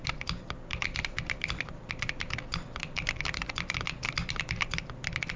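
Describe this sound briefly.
Fast typing on a compact mechanical keyboard fitted with Honey Milk XDA-profile keycaps: a dense, continuous run of clacking keystrokes, broken by a few brief pauses.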